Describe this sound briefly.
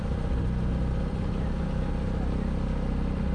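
Small outboard kicker motor on a sailboat running.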